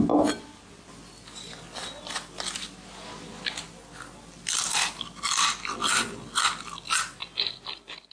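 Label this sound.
potato chips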